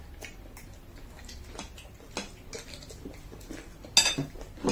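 Spoons and forks clicking and scraping lightly against bowls and plates as people eat, with one sharper clink about four seconds in.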